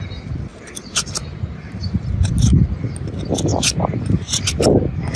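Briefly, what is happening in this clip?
A freshly sharpened steel knife shaving slivers off the edge of a wooden stick, a sharpness test: an irregular run of short, crisp clicks as each stroke cuts through the wood.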